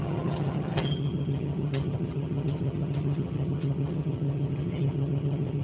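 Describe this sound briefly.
Steady low machine hum, like a running fan or motor, even throughout.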